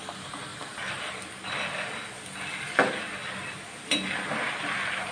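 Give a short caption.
Metal ladle stirring large sago pearls roasting in hot ghee in a kadhai: repeated scraping strokes, with a few sharp clinks of the ladle against the pan.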